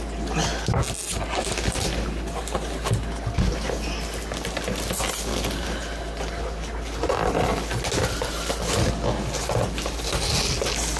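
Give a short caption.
Plastic shrink-wrap being torn and crinkled off a cardboard kit box by hand: irregular crackling and rustling with scattered sharp clicks, in a few louder clusters.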